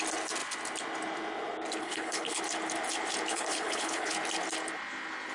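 Hand swishing and squeezing gongura (roselle) leaves in a steel bowl of water to wash them: a run of small splashes, drips and squishes that thin out near the end.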